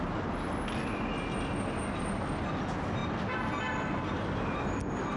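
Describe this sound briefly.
Steady city street traffic noise.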